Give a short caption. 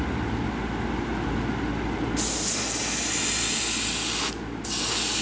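Primer being sprayed onto a resin fishing lure in repeated hissing bursts.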